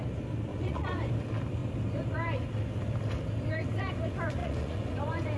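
Lexus GX460's V8 engine running with a steady low rumble as the SUV crawls slowly over rock, with brief snatches of voices heard every second or so.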